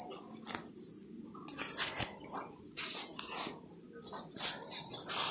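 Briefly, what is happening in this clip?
Cricket chirping steadily in a high, fast, even pulsing trill.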